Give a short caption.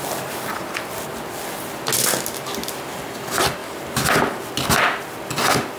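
Chef's knife slicing peeled sweet potatoes into fries on a plastic cutting board: a series of sharp knife strokes hitting the board, in runs of several cuts with short pauses between.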